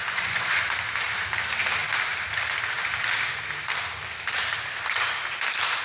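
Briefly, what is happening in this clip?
Shooting-hall crowd noise.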